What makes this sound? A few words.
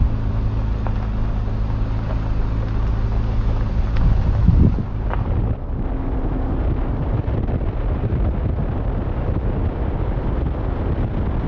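car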